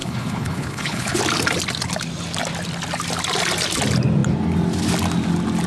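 Hands crumbling and squeezing wet sand-cement chunks in a metal basin of water: splashing, trickling water and gritty crumbling, loudest about one and a half seconds in.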